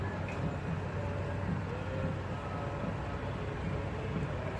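Steady low engine drone, even throughout, with faint wavering higher tones above it.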